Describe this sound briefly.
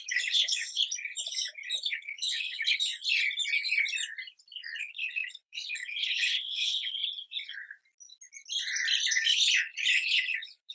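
Small birds chirping continuously in a dense chorus of short, high calls.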